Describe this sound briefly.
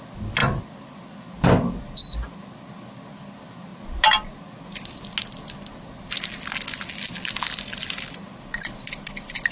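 Close-up handling sounds of lipstick repair.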